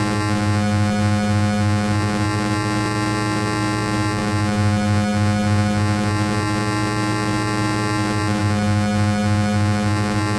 Sound effects > Other mechanisms, engines, machines
IDM Atmosphare11 (G# note )
IDM, Working